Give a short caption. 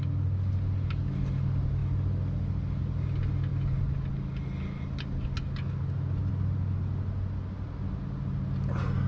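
A steady low engine hum that swells and fades at times, with scattered light clicks and scrapes of parts being handled.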